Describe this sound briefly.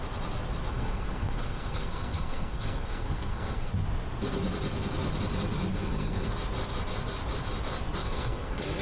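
Charcoal scratching and rubbing across medium-surface drawing paper in quick repeated strokes, coming in several louder bursts with quieter stretches between.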